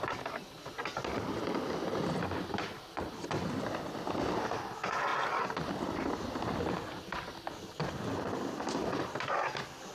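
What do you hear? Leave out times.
Skateboard wheels rolling back and forth on a plywood mini ramp, with repeated sharp clacks as the board's tail and trucks hit the deck and the ramp's edge during tricks.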